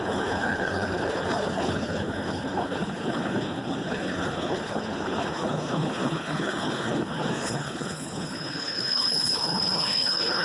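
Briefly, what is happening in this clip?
Diesel-hauled passenger train of the Karachi Circular Railway pulling in and its coaches rolling past close by, with steady rumble and rattle of wheels on rail.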